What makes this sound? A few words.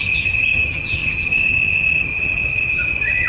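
cricket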